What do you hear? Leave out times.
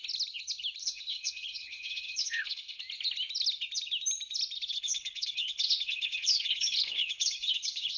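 Songbirds singing in a dense, fast run of short, high chirps and twitters, over a thin, steady high tone.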